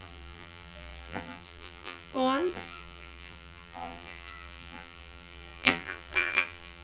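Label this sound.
frying pan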